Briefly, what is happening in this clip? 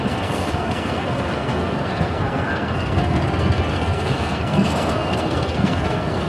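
Pak Business Express passenger train running along the track: a steady rumble of coach wheels on the rails.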